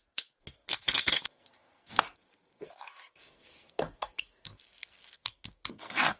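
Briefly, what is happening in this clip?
Close-up food-preparation handling sounds in a string of short cuts: raw chicken legs handled on a tray, an egg cracked into a glass dish, and chicken worked in wet egg batter. These come as many sharp clicks, taps, rubs and scrapes, separated by brief quiet gaps.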